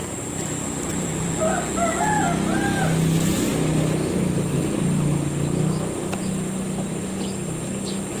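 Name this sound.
vehicle engine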